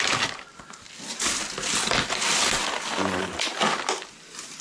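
Food packages and plastic bags being rummaged through and handled: rustling and crinkling broken by several sharp clicks and knocks, with a brief murmur of voice about three seconds in.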